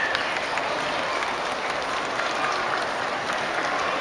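A large seated audience applauding steadily, a dense wash of many hands clapping.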